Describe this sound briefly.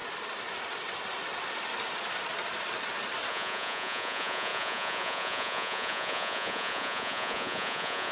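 Rice combine harvester running as it cuts and threshes rice, a steady mechanical hiss with little clear engine pitch. It fades as the machine moves off.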